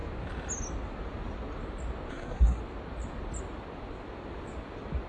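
Short, very high, thin calls of long-tailed tits, about eight scattered through, over a steady hiss of outdoor background noise. A couple of low thumps, the loudest about two and a half seconds in.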